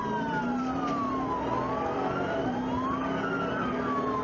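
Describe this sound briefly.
Police car wail siren, rising and falling over and over, with two wails overlapping, recorded from inside the pursuing cruiser. Under it.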